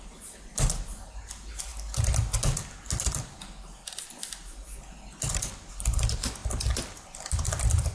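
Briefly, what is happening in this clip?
Computer keyboard typing in quick runs of keystrokes with short pauses between them, with a few sharper, louder single key strikes.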